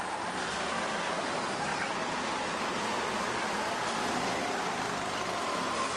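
Go-kart engines running as karts drive through a corner and pass, a dense steady noise throughout, with an engine's pitch gliding up as a kart comes by near the start and again near the end.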